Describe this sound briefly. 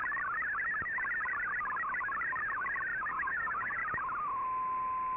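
Shortwave MFSK64 digital-mode broadcast audio from a communications receiver: warbling data tones between about 1 and 2 kHz, broken by a steady 1 kHz tone and two short dropouts.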